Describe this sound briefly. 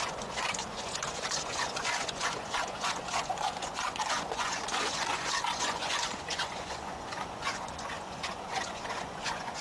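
Irish wolfhounds crunching snow.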